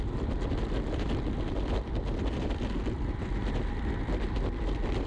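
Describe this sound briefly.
Steady rushing wind on the microphone with road noise, from riding a road bike at speed.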